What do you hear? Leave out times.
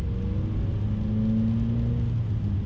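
Subaru WRX's turbocharged flat-four engine and road noise heard inside the cabin while driving in slow traffic: a steady low rumble with low engine tones that shift up and down.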